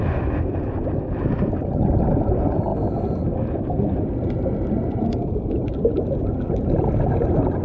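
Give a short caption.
Muffled underwater sound picked up through a GoPro's waterproof housing.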